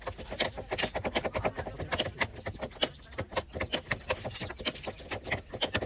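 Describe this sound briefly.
Dense, irregular clicking and clinking of metal over a low steady hum, as a hydraulic rail weld trimmer works on a freshly poured, still glowing thermite weld.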